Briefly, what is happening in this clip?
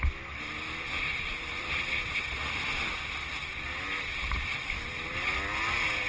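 Two-stroke dirt bike engine revving up and down as the bike is ridden over a dirt trail.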